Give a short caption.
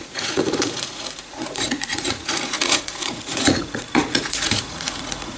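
Screwdriver tip scraping and prying at a plaster-and-sand mould, giving many small irregular clicks, scrapes and crumbles as a cast aluminium block is worked loose.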